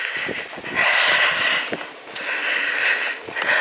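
A walker breathing hard close to the microphone, four long breaths with the loudest about a second in, with faint footsteps on a woodland path.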